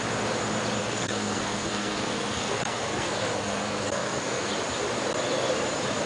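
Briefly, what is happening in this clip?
Steady hiss of old camcorder tape audio with faint outdoor background, a constant high whine and a low hum running underneath.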